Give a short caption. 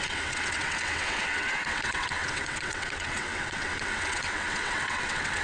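Wind rushing over an action camera's microphone in paragliding flight, a steady noise with constant crackling and rattling clicks.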